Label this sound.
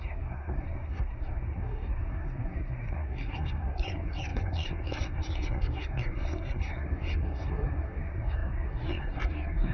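birds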